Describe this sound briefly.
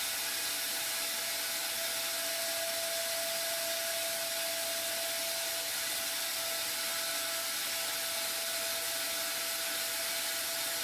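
Wet/dry vacuum cleaner running steadily, with a held motor whine over the rush of air, pulling the wrap film down tight over a steering-wheel part.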